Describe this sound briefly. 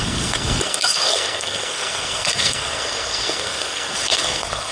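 A metal spatula stirring and turning shredded cabbage and potatoes in a large iron karahi, mixing in the spices. The spatula knocks sharply against the pan a handful of times, over a faint steady sizzle.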